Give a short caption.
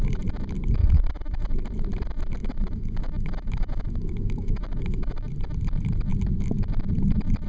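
Muffled underwater rumble of water moving around a submerged camera, swelling and easing, with faint crackling clicks throughout.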